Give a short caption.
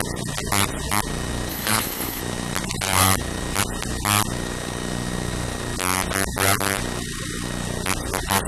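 Keys of a TI-84 Plus graphing calculator being pressed, many sharp clicks at an irregular pace, some in quick pairs, over a steady electrical hum.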